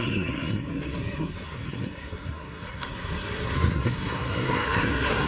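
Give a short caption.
Airbus A330-200's twin Pratt & Whitney PW4000 turbofans on final approach: a steady jet rumble with a whine that rises.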